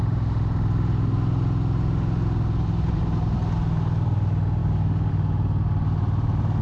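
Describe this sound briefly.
Moped engine running steadily under way.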